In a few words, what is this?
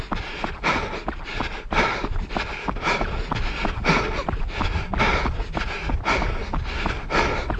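runner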